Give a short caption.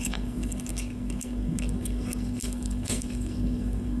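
Irregular small metallic clicks and clinks as a spring bar tool works at the lugs to release a Seiko Superior's steel bracelet from the watch case.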